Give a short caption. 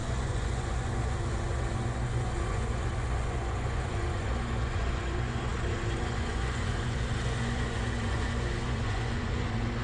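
Zero-turn riding mower's engine running steadily and loudly at close range, with a deep low hum.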